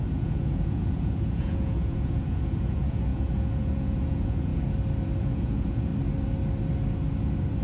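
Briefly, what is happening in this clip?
Cabin noise inside a Boeing 757-200 climbing shortly after takeoff: a loud, steady roar of the jet engines at climb power, with a steady mid-pitched hum over a deep rumble.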